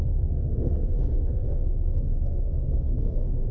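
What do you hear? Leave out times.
Chevy Colorado ZR2 pickup driving slowly over a dirt trail, heard from inside the cab: a steady low rumble of engine and tyres on dirt, with scattered knocks from the rough surface.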